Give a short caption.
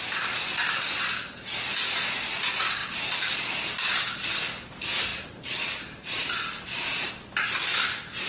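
Aerosol spray can of Rust-Oleum frosted-glass coating spraying a coat onto glass door panes.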